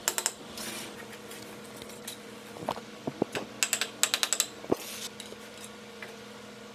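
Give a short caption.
Hand bricklaying: hollow fired-clay bricks clinking and knocking as they are handled and set in mortar, and a steel trowel scraping and tapping, in irregular bursts of quick clicks. A faint steady hum sits underneath.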